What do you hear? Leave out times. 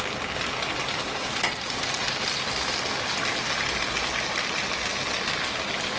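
Pepper steak of beef strips, peppers and onions simmering in its sauce in a frying pan: a steady sizzle with a few faint pops, as the sauce cooks down and thickens.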